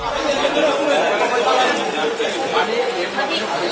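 Crowd chatter: several people talking at once in the background, with no single voice standing out.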